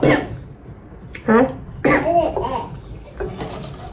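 A woman coughs a quarter of a second in, followed by a few short vocal sounds.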